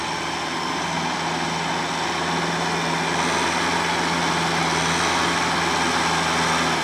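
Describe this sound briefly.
Kubota M6040SU tractor's diesel engine running under load as it pulls a Maschio rotary tiller through wet paddy mud. The engine grows louder as the tractor comes closer.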